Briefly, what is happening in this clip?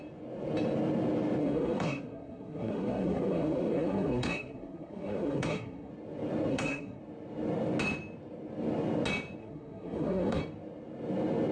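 Hand hammer striking red-hot steel on an anvil, forging a cross pein hammer head.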